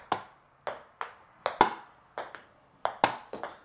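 A ping pong ball in a rally, clicking off a hardwood floor and off the players' paddles: about a dozen sharp clicks in uneven pairs, each bounce followed quickly by a hit.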